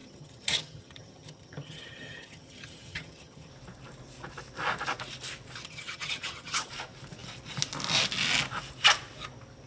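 Fillet knife scraping and sliding along a plastic cutting board as it cuts the skin off a jack crevalle fillet, in short irregular strokes that come thickest in the second half. A single sharp tap near the end is the loudest sound.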